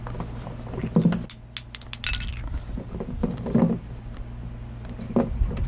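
A red plastic gas can being handled and its spout worked, with a few dull thumps and a quick run of light metallic clinks between one and two seconds in.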